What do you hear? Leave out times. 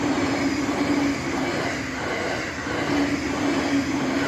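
Tokaido Line electric commuter trains passing at speed: a loud, steady rush of wheels and running gear with a hum that sinks slightly in pitch.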